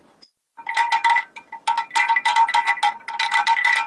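Rapid, irregular clinking against a drinking glass, each strike ringing at the same pitch, like ice cubes rattled in a glass of cola.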